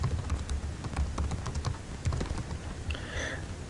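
Typing on a computer keyboard: a run of quick, irregular keystrokes as a short phrase is typed.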